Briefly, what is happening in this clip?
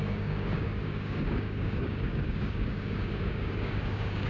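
Wind rushing steadily over the microphone of a handlebar-mounted action camera on a moving motorbike, with the motorbike's engine running underneath.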